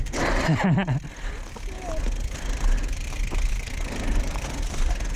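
Mountain bike rolling along a trail: steady tyre and riding noise with wind rumble on the microphone. A loud burst with a brief shout-like voice comes in the first second.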